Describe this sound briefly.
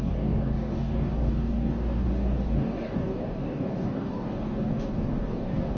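Mercedes-Benz Conecto city bus heard from inside the cabin, its OM936 straight-six diesel with Voith automatic gearbox under load.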